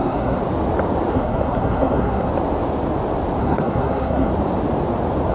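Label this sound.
woodland ambience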